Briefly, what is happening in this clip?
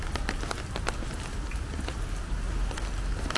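Rain falling, with scattered single drops ticking sharply close by at irregular intervals over a steady low rumble.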